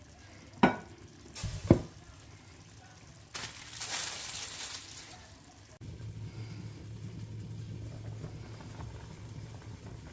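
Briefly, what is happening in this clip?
A pan of water with ripe plantains at a rolling boil, bubbling steadily.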